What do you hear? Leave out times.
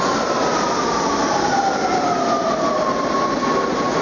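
Rome Metro Line B train pulling into the station: loud running and rumble of the wheels on the track.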